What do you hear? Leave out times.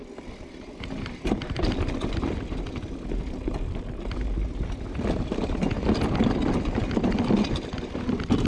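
Mountain bike descending a rough downhill trail.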